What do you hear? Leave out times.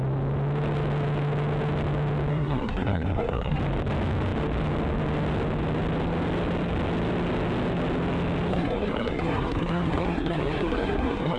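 Snowmobile engine running at speed under a loud rush of wind noise on the microphone.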